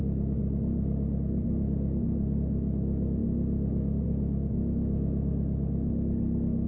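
Kawasaki Ninja 250R's parallel-twin engine idling steadily with the bike at a standstill.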